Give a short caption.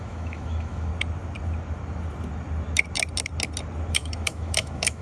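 Small metal pump parts clicking and clinking as they are handled and fitted, over a steady low hum.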